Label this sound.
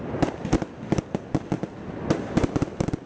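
fireworks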